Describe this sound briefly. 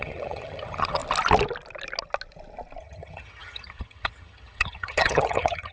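Sea water sloshing and splashing around a camera held at the surface of the water.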